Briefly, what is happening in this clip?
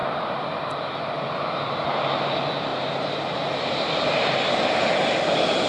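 Airbus A400M Atlas's four TP400 turboprops and eight-bladed propellers drone as the aircraft flies low past on an approach and go-around.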